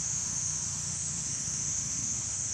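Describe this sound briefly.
Steady outdoor ambience: a continuous high-pitched drone over a low rumble.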